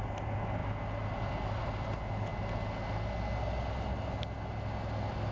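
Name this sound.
combine harvester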